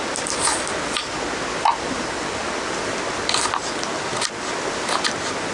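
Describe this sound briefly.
Kitchen knife cutting on a wooden cutting board.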